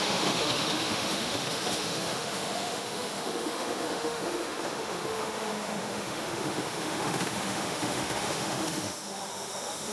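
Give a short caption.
Model railway goods train running round the layout, its wagon wheels rolling on the track in a continuous rattle that grows louder and fainter as the train circles.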